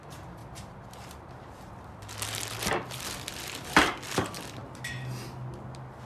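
Handling of a steel dip attachment: a crinkly rustle, then two sharp knocks about half a second apart, the first one about four seconds in and the louder of the two.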